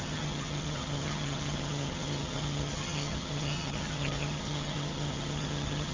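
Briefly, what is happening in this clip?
A loud, steady electrical hum and buzz, unchanging throughout, with faint voices in the room behind it.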